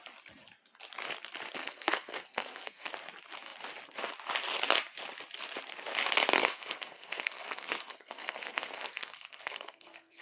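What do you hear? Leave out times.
Package wrapping being crumpled, crinkled and torn open by hand: a dense run of crackling.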